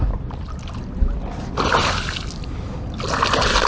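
Water splashing right beside a kayak in two bursts, about two seconds in and again near the end, as a hooked bass is brought to the landing net.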